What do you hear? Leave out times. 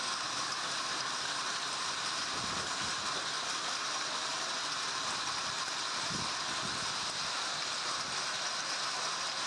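Heavy rain mixed with hail pouring down, a loud, steady hiss that does not let up.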